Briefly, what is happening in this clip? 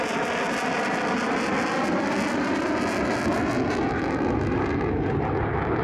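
Mitsubishi F-2 fighter's single afterburning turbofan jet engine running loud as the jet flies display manoeuvres.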